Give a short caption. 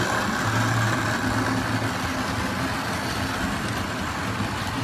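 OO-gauge model freight trains running on a layout.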